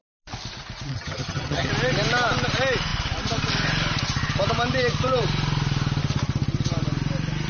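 An engine running steadily close by with a fast, even pulse, starting just after a moment of silence. Voices call out briefly twice over it.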